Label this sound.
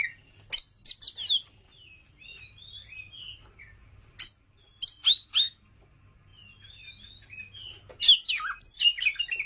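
magpie-robin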